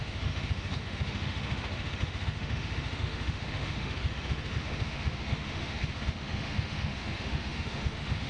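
Sawmill bandsaw machinery running steadily, not cutting: a continuous hiss over a fast, even low throb.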